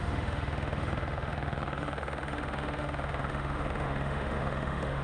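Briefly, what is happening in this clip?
Light helicopter hovering close to the ground, its rotor beating in a fast steady chop over the engine's drone.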